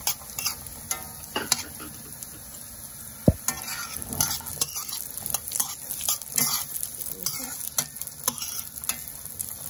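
Sultanas sizzling in hot oil in a pan while a metal spoon stirs and scrapes them, making frequent short clicks. There is one sharp knock about three and a half seconds in.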